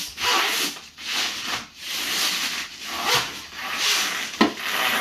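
Large latched shipping crate's outer shell scraping and rubbing against its base as it is worked up and off in a series of heaves, with one sharp knock a little before four and a half seconds in.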